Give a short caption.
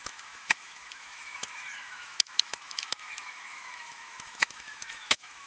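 Vinyl-wrap installation work on a truck door: scattered sharp clicks and taps from tools and handling, with faint squeaky sliding sounds of a squeegee working the film. The sound is thin, with no low end.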